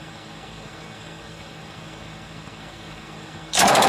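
A 7.62 mm machine gun fires one short burst of rapid shots, lasting about half a second, about three and a half seconds in. A room echo trails off after it.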